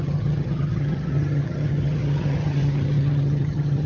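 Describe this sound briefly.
Several motorcycle engines running together, a steady low engine sound with no clear revs or breaks.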